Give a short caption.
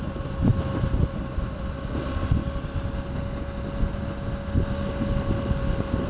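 Motorcycle riding at steady highway speed: wind rush buffeting the microphone over the engine's even drone, with a constant thin whine underneath.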